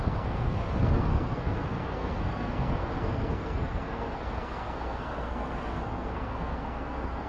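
Wind buffeting the microphone of a camera mounted on the outside of a moving vehicle, over a steady rumble of road and traffic noise.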